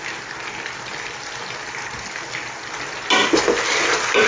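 Sliced potatoes and carrots sizzling in butter and olive oil in a large pot. About three seconds in, a wooden spoon starts stirring the slices, adding a louder scraping rustle over the sizzle.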